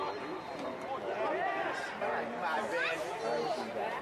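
Indistinct voices of people talking, with no words clear enough to make out, a little louder in the second half.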